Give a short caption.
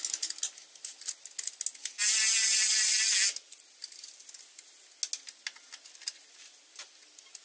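Light clicks and taps of metal tubing and tools being handled under a car.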